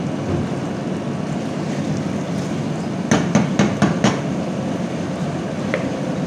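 Wooden spoon stirring liver masala in a metal saucepan over a steady hiss, with five quick knocks of the spoon against the pan a little past halfway and a faint tap near the end.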